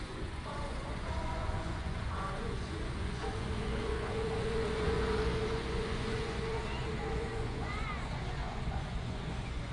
新吉里, Huwei Township - Firecrackers and fireworks
temple fair, Baishatun Matsu Pilgrimage Procession, Firecrackers and fireworks